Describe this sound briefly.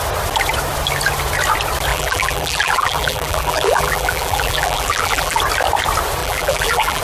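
Water lapping and gurgling in irregular small splashes.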